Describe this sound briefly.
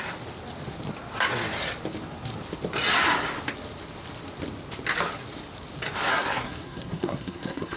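Scattered clinks and knocks of metal tongs against a steel tray as cut pieces of crisp puffed-grain snack bar are picked up and moved. In between come short bursts of rustling.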